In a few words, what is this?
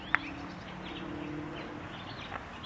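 bird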